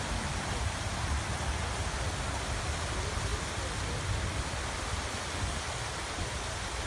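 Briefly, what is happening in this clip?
Many fountain jets spraying and splashing back into a pool: a steady rushing hiss of falling water.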